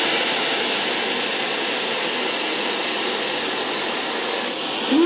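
Steady hiss of FM radio static from two portable Bluetooth speakers, a Zebronics and a TG-series, both switched to FM mode at full volume with no station tuned.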